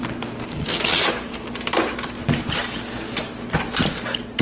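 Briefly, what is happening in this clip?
Leather motorcycle saddlebag being handled and fitted over the rear fender: irregular rustling and scraping of the leather.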